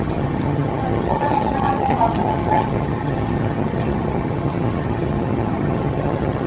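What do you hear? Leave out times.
Hankyu 7000 series electric train running, heard from inside the car above its circuit breaker.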